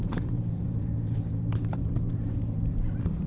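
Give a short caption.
An engine running steadily.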